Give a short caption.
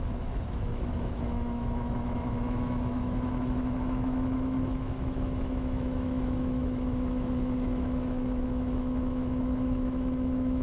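Kawasaki Ninja sport bike engine holding a steady highway cruise.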